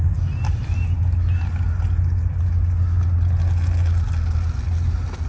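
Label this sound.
oil draining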